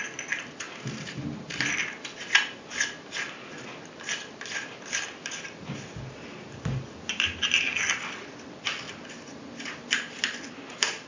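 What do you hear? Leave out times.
Windage and elevation turret knobs on a Sightron SII rifle scope being turned by hand. They give runs of small, sharp detent clicks with short pauses, over a light rasping rub of fingers on the knob. Each click is a 1/8-MOA adjustment step.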